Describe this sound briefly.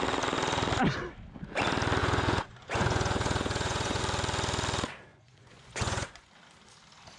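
Electric gel blaster firing full-auto, a rapid mechanical rattle in bursts.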